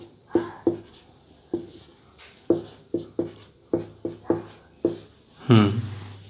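Dry-erase marker squeaking and scratching on a whiteboard in a string of short strokes as a word is written by hand. A short vocal sound from the writer comes about five and a half seconds in.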